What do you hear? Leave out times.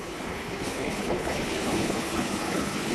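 NSW V-set double-deck electric train arriving along the platform.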